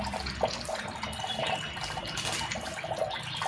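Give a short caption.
Small songbirds chirping in the trees: a busy stream of short chips with a few brief whistled notes, over a faint low background rumble.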